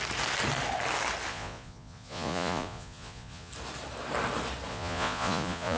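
Bubble wrap and plastic packing crinkling and rustling as it is handled, with a short lull about one and a half seconds in and a few brief squeaks near the end.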